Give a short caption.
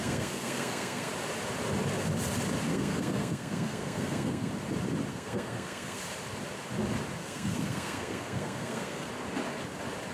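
Sea surf surging into a narrow channel between rocks and bursting up in spray.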